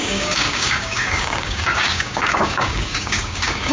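Pages of a large hardback photo book being turned and handled: quiet paper rustling with a few soft taps, the loudest a little past the middle.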